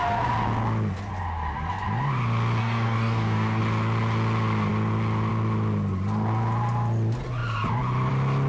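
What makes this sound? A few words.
car engine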